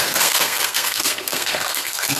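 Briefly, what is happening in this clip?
Parchment paper and aluminium foil crinkling as a baked fish parcel is opened and the paper is peeled back.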